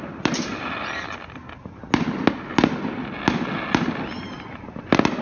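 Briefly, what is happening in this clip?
Fireworks going off in rapid, irregular succession: dozens of sharp bangs, some loud and some farther off, each trailing off in an echo.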